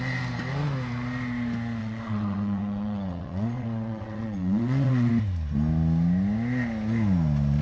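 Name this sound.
car engine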